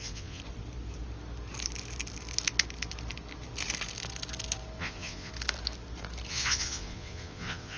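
A cat biting and tearing at a whole dried capelin. The sound comes as several short, crunchy bursts of crackling with quiet gaps between them.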